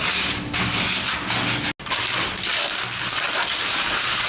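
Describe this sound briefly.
Sponge scrubbing hard across a stone slab.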